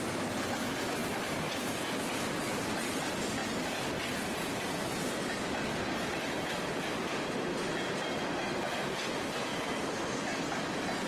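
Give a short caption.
Freight train of steel gondola cars rolling past close by: a steady, unbroken rumble of steel wheels on rail, with the clack of wheels over rail joints and occasional faint wheel squeal.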